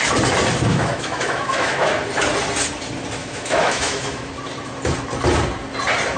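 Storm High Road Pearl bowling ball rolling down the lane, then a sharp crash into the pins about five and a half seconds in.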